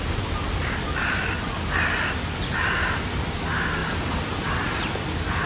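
A crow cawing in a steady series of about six harsh caws, roughly one a second, starting about half a second in.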